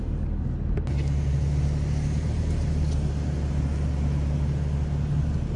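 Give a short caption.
Vehicle engine and tyre noise heard from inside the cab while driving on beach sand.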